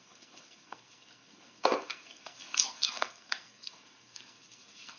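Dog working a blue plastic Nina Ottosson treat puzzle with her nose: a sharp plastic clack about one and a half seconds in, then a quick run of smaller clicks and knocks about a second later as the pieces shift.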